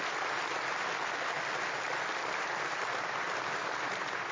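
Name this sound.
audience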